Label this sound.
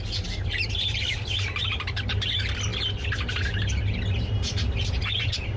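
budgerigar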